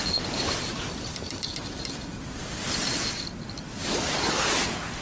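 Small bite-alarm bell on a bottom-fishing rod tinkling lightly: once at the start and again about one and a half seconds in.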